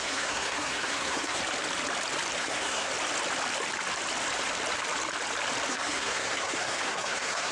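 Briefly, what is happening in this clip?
A small waterfall pouring over rocks makes a steady rushing hiss.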